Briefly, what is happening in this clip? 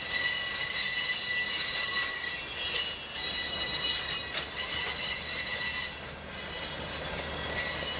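Passenger train creeping around a tight curve: the wheels of the passenger cars squeal against the rails in several high tones, with scattered clicks from rail joints.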